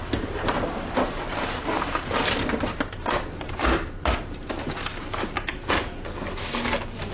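Newspaper and papers rustling and crinkling on a desk as they are handled, with two sharp knocks about three and a half seconds in, half a second apart.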